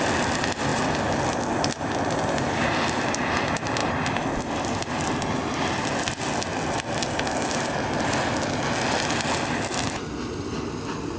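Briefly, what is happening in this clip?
Handheld butane gas torch burning with a steady hissing flame as it sears the skin of a sawara (Japanese Spanish mackerel) fillet in a wire grill basket.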